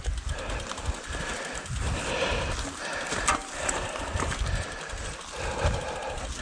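Votec 29er mountain bike riding over a rough trail: tyres crunching and the bike rattling and knocking, with a sharp knock about three and a half seconds in, and wind buffeting the microphone in low gusts.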